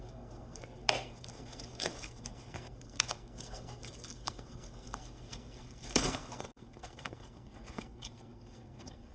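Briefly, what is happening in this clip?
Foam and plastic packaging being pulled and torn off a new e-bike's frame and fork, with zip ties being snipped and pulled free: intermittent rustling and tearing broken by several sharp clicks and snaps.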